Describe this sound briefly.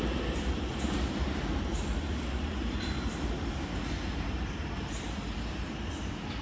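New York City subway train pulling out of an underground station: a steady high whine from the traction motors and wheels, with a tone rising in pitch as it speeds up, over a low rumble.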